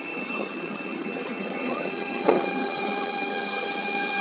Soundscapes > Urban
Busy train station ambience 02
Stereo recording of a crowded train station with people talking, footsteps, announcements, and passing trains. Constant background activity.